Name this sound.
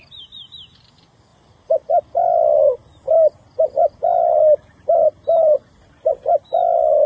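dove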